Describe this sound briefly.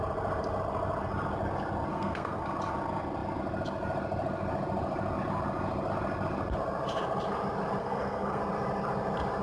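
An engine idling steadily at an even, unchanging speed.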